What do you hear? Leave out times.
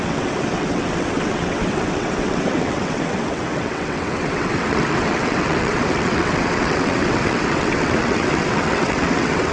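Water rushing through a gap in a beaver dam, a small whitewater cascade spilling into a shallow stream.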